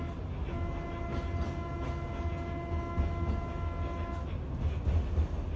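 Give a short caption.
Train horn sounding a chord in the grade-crossing pattern, two long blasts, a short one and a long one, over the low rumble of the rail car running.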